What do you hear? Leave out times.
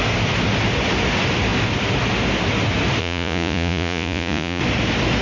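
Floodwater rushing through a narrow cave passage and falling in a cascade into a pool, a loud steady rush of water from a cave in flood.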